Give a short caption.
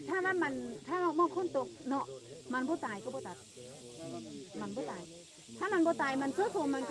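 Speech: a woman talking, over a faint steady hiss.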